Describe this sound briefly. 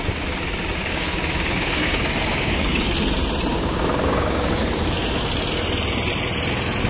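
A steady high-pitched insect trill over outdoor ambience.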